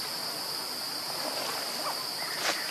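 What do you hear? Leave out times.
Steady high-pitched drone of insects.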